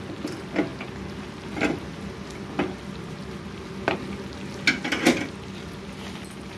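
Mashed banana and sugar mixture frying in an aluminium kadai with a low, steady sizzle, broken by about seven irregular knocks and taps.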